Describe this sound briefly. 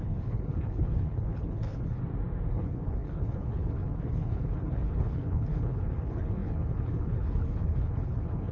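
Steady, deep road noise inside a car's cabin at highway speed: tyre roar and engine drone, even throughout.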